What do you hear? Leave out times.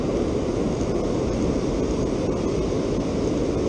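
Water spilling over a river dam and churning just below it: a steady, even rushing.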